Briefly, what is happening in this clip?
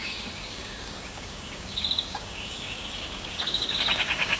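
Songbirds calling and chattering.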